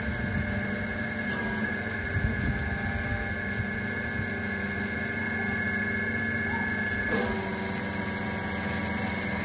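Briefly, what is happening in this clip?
The electric motor and hydraulic pump of a 10-ton hydraulic press run with a steady hum and a high whine.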